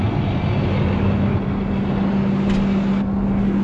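Case IH Magnum 340 tractor's diesel engine idling, a steady low hum.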